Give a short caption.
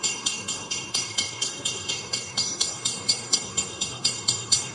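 Railroad grade-crossing warning bell ringing in rapid, even strikes.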